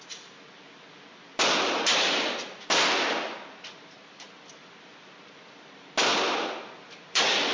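Revolver fired five times at an indoor range. Three shots come in quick succession, then two more after a pause of about three seconds, each with a long echoing tail off the range walls.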